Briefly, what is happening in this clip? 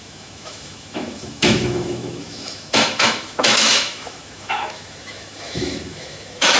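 A spoon scraping and knocking against a glass mixing bowl as thick brownie batter is stirred: irregular strokes with short gaps between them.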